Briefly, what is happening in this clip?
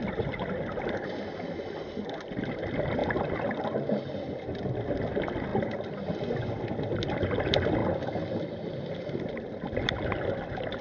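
A scuba diver's regulator underwater.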